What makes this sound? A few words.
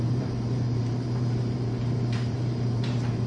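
hum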